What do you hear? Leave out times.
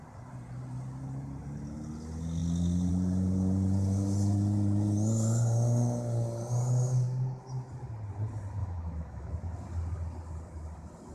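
Road traffic.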